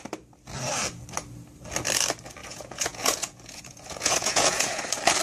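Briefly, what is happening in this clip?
Zipper being pulled open around a clear vinyl toy bag, with the stiff plastic crinkling and rustling as it is handled, an uneven scratchy noise full of small clicks.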